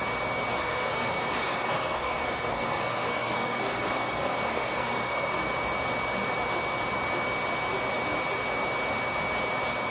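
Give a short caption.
Loud, steady whoosh of an electric air-moving machine, such as a grooming dryer or blower, with a thin steady high whine.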